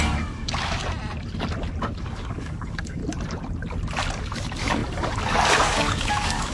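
Wind and water noise aboard a small fishing boat at sea, with scattered knocks and a louder rush of noise about five and a half seconds in.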